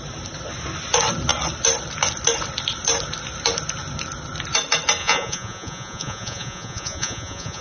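Dry red chillies and panch phoron spices sizzling softly in hot oil in a metal kadai. From about half a second in until past halfway, a spoon stirring makes a run of quick, sharp clicks and scrapes against the pan.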